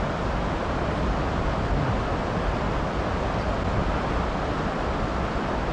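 Steady rushing hiss of river water flowing over nearby rapids.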